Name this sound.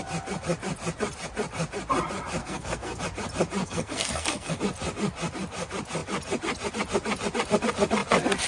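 hand saw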